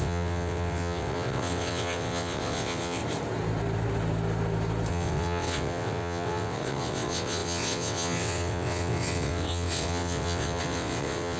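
Soft rubbing and small clicks of a knife and hands working on a raw chicken carcass as the intestines and rectum are cut away. The clicks grow more frequent in the last few seconds. A steady low hum comes and goes underneath.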